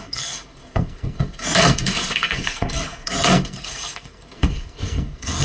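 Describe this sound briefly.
Rotten wood being picked, broken and scraped off a log wall by hand: scattered knocks, cracks and scraping.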